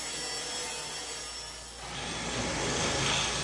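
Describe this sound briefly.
Electric angle grinder spins up with a rising whine and grinds a tack weld off a steel flat bar on a car hood's side rail, so the bar can flex.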